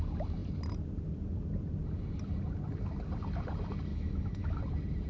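Steady low rumble of wind and sea water at a rocky seawall, with a few faint, sharp clicks spaced through it.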